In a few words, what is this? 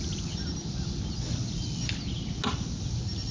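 trolling motor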